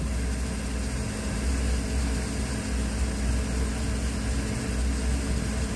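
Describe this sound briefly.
1987 Volvo Penta AQ211A marine engine running steadily at a raised warm-up idle, its Rochester 2GE carburetor's electric choke still partly closed as the engine warms.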